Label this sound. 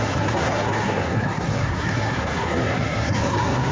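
waves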